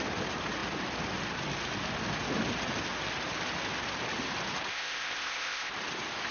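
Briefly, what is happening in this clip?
Steady rain.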